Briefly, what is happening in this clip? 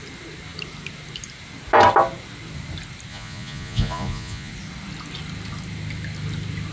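Water sloshing and dripping as wet chicken wing pieces are lifted out of a steel bowl of rinse water.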